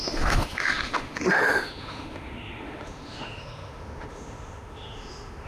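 A player's footsteps and scuffs on a concrete tee pad during a forehand disc golf throw: a few quick steps and a hard plant about half a second in, then a short rushing burst. After that only quiet woodland background with faint bird chirps.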